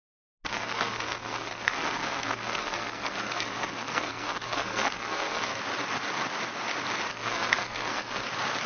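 Heavy rain falling on leafy trees: a steady, dense hiss with scattered louder drops, starting abruptly under a second in.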